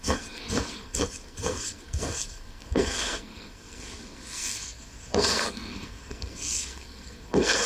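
A knife cutting through kinetic sand: a run of soft, gritty crunching strokes about twice a second, then three sharp knocks spaced a couple of seconds apart, each trailed by a short crumbling rustle.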